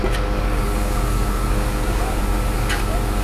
Brussels, Place de Moscou, Real Democracy Now Camp, unmounting the camp.
Saint-Gilles, Belgium, 17 June